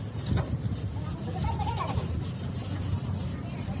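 Hand sanding of a truck cab's steel door panel: sandpaper rubbing steadily over the filler patches.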